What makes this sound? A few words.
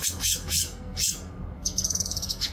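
leafbird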